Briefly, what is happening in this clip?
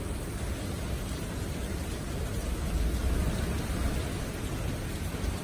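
Heavy rain pouring steadily onto pavement and parked cars.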